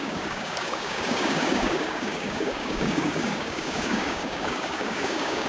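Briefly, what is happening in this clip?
Water rushing and splashing along the hull of a sailing yacht under way under sail, as a steady hiss of waves.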